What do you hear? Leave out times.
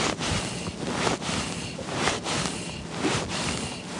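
Wind and choppy water around a small boat on open water.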